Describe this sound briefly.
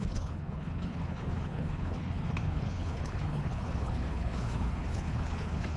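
A heavy truck engine idling steadily with a low, even hum.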